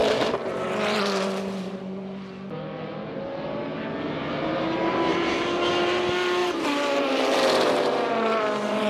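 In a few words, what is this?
race car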